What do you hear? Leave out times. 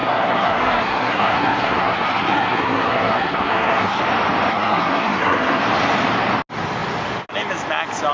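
Steady, unbroken roar of city street traffic.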